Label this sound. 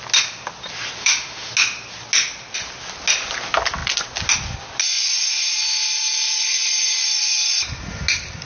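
stone carving tools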